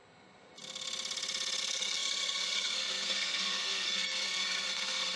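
Turning tool cutting into spalted beech spinning on a wood lathe: a loud, steady scraping hiss with a fast flutter that starts about half a second in. A brief click partway through.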